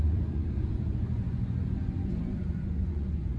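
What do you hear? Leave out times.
Bus diesel engine heard from inside the passenger saloon, pulling the bus along through its automatic gearbox.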